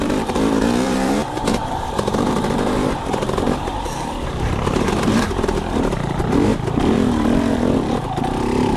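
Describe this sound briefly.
KTM enduro dirt bike engine running on single track, its revs rising and falling over and over as the rider works the throttle, with scattered knocks and clatter from the bike over the bumpy trail.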